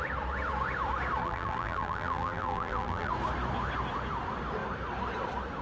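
Vehicle siren in a fast up-and-down wail, about three sweeps a second, growing fainter toward the end, over steady traffic noise.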